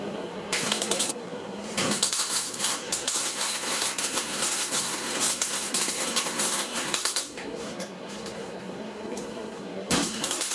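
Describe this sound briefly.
Electric arc welding on a cracked steel frame tube: a rapid, steady crackle as the weld bead is laid into a ground groove.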